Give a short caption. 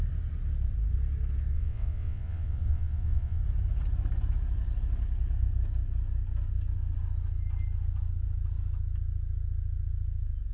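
A motor vehicle driving.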